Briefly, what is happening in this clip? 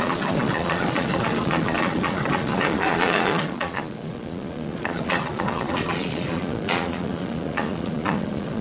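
Butter sizzling and frothing in a frying pan on a commercial range, melting toward brown butter.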